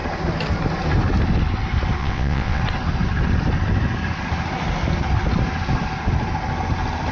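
Wind buffeting the microphone over a Yamaha 200 outboard motor running at trolling speed, with the boat's wake churning.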